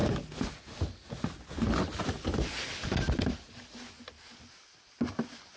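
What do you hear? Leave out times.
Irregular clicks, knocks and rattles of hands and tools working on a car's plastic underbody panels and trim clips. They come in two busy stretches with a quieter spell between.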